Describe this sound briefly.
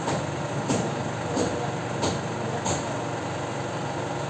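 Building work in the house.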